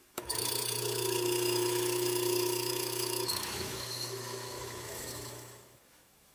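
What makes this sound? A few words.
mortiser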